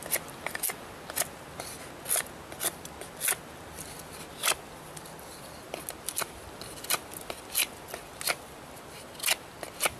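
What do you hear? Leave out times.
Habilis Bush Tools Trapper knife shaving down a split wooden board, carving a bow-drill hearth board.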